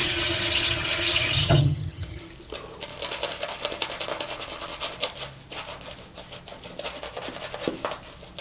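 A bathroom tap runs for about two seconds, wetting the shaving brush to add a touch of water to the lather, and is shut off with a low knock. Then a small boar-bristle shaving brush works the soap lather over the face in a quiet, rapid scrubbing.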